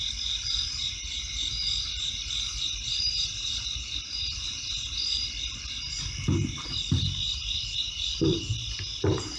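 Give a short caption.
Night insects chirping in a steady, finely pulsing chorus.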